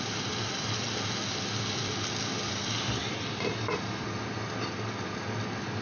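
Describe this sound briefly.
A burger patty and a pan of mushrooms and onions sizzling as they fry.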